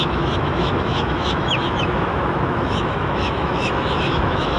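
Birds calling at a fishing dock: many short, harsh calls repeated every fraction of a second, with a couple of quick rising chirps about two seconds in, over a steady outdoor background of wind and water noise.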